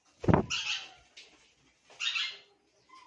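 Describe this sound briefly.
Young hand-reared parrots squawking in repeated short bursts, with a couple of brief falling whistles: the begging calls of chicks being fed formula from a syringe.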